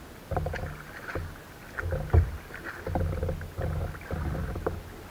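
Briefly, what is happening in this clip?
Kayak paddling.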